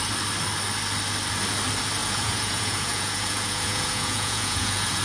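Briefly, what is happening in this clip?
Automatic garment-hanger clip assembly machine running, its vibratory bowl feeders full of plastic and metal clips: a steady hum under a dense patter of small rattling clicks.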